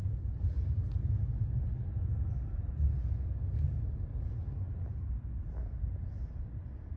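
A low, steady rumble, slightly louder in the middle, with faint soft hissing above it.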